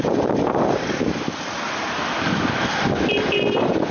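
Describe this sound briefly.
Road traffic crossing a bridge: a continuous rumbling wash of passing cars and trucks.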